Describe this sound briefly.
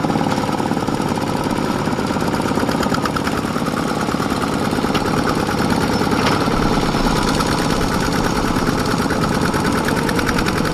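Two-wheel walking tractor's single-cylinder diesel engine running under load, hauling a trailer of rice sacks through mud and stubble, with a rapid, even chugging beat.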